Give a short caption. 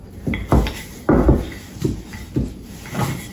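Wooden rolling pin thudding and knocking as it rolls flatbread dough thin on a floured countertop mat.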